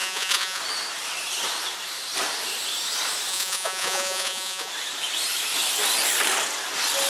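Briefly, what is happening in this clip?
Radio-controlled 2wd short course trucks racing on a dirt track: a steady dense whir of motors and tyres, with occasional knocks.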